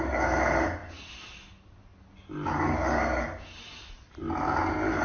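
An animal's growling call, three times, each about a second long with short pauses between.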